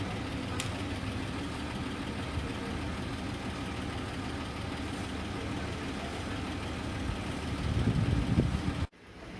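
Engine of a Sumitomo crawler-mounted drilling rig running steadily. It grows louder and rougher for about a second near the end, then cuts off abruptly.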